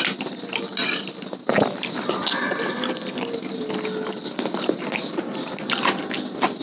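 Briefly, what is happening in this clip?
Metal spoon clinking and scraping on a ceramic plate while batagor (fried fish dumplings and tofu) is chewed close to the microphone. Sharp clicks come irregularly throughout.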